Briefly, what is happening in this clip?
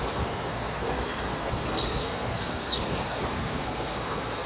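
Dawn chorus of songbirds, led by Eurasian wren and European robin.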